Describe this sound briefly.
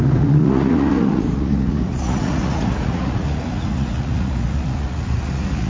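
Pickup trucks and other traffic passing in the street, with a steady engine drone throughout.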